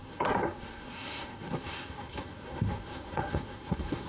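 A rolling pin rolling out crumbly shortcrust dough on a floured worktop. There is a short scuff about half a second in, then several light knocks and taps in the second half as the pin is pushed and set down.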